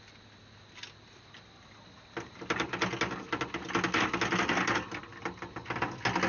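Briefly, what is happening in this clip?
Golden hamster running in a plastic exercise wheel.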